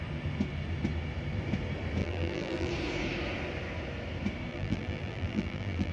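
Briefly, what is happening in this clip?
Class 390 Pendolino electric train pulling away and rolling past, with a steady electric hum and frequent clicks of its wheels over rail joints.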